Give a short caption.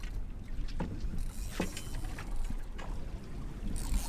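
Small boat on choppy water: a steady low rumble with water splashing against the hull in waves, and a few sharp knocks.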